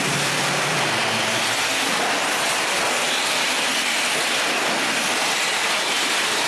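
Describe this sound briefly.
A pack of electric 4WD short course RC trucks racing on a dirt track: a steady, loud wash of motor whine and tire noise.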